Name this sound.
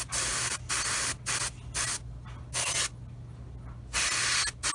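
airbrush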